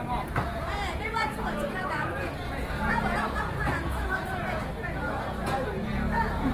Lane, Section, Sānhé Rd, New Taipei City - Traditional markets